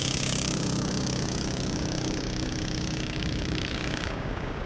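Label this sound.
racing car engine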